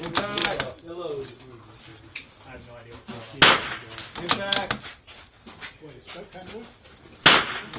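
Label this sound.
rifle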